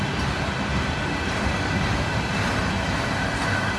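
Empty steel coil cars of a freight train rolling past: a steady rumble and clatter of wheels on the rails.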